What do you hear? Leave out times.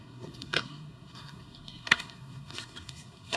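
Split firewood pieces knocking together as they are picked up and stacked into an armful.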